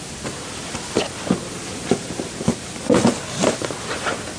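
Cardboard product boxes being handled and set down on carpet: a scatter of short light taps and knocks, the loudest about three seconds in.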